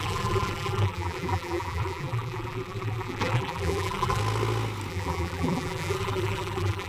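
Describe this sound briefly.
JCB 3DX backhoe loader's diesel engine working.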